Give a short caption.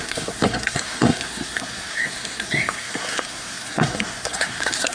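Small waves slapping against the side of a boat in irregular knocks.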